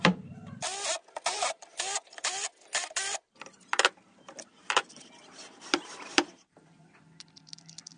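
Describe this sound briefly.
Workshop handling sounds: a string of sharp taps and clicks with some rubbing.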